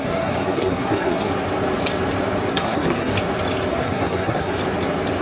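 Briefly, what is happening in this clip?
Kitchen knife and scissors working on a rabbitfish on a plastic cutting board, with a handful of short sharp clicks and taps spread through, over a steady background hum.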